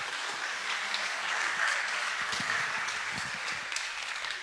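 Audience applauding: many hands clapping, swelling to a peak about one and a half seconds in and tapering off near the end.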